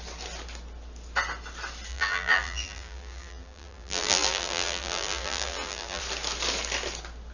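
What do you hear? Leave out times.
Potato chips poured from a crinkly plastic bag onto ceramic plates: the bag rustling and the chips clattering onto the plates in several pours, with short clicks in between.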